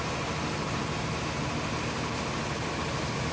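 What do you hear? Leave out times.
Sawmill machinery running at a steady pitch: an even engine-like hum with a thin steady whine above it.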